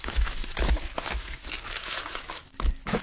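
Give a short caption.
A sealed trading-card retail box torn open, with a continuous crackle of tearing cardboard and wrapper and crinkling foil packs.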